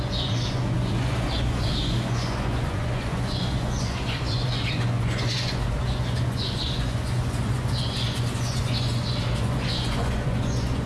Birds singing, Wind, Small villages
Zoom H2n MS+XY